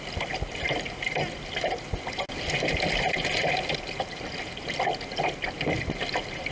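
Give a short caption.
Water rushing and gurgling along the hull of a racing canoe under way, with the uneven splash of paddle strokes.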